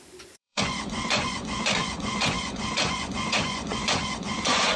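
HP Envy inkjet printer printing a sheet of sticker paper. It starts about half a second in: the print-head carriage sweeps back and forth about twice a second over the steady run of the feed motor.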